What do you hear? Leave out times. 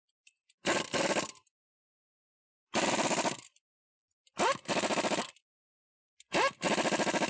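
Ingersoll-Rand 232TGSL half-inch air impact wrench hammering in about eight short bursts, tightening wheel lug nuts through a torque-stick extension that limits them to about 90 foot-pounds.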